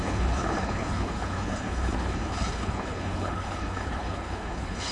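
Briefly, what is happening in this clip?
Class 165 Turbo diesel multiple unit running slowly over curved track, a low engine and wheel rumble with a thin steady whine that slowly fades as it moves away.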